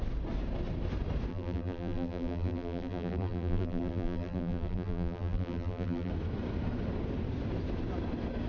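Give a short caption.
Freight cars of a long mixed train rolling steadily past: the continuous rumble and clatter of steel wheels on rail as open-top hoppers, tank cars and flatcars go by, with a faint steady tone under it. Wind noise on the microphone.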